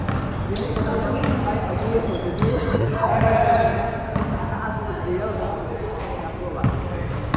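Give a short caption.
Basketball bouncing on a hardwood gym floor during a pickup game, with sneakers squeaking and players' indistinct calls echoing in the hall.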